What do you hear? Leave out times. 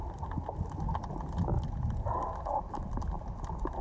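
Muffled underwater water noise: water rushing and gurgling, surging and easing irregularly as a free diver swims just below the surface.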